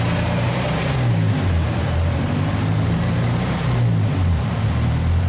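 Honda four-cylinder engine and the chassis dyno rollers winding down after a full-throttle pull. The engine's low note wavers up and down as everything slows, then settles into a steady drone about four seconds in.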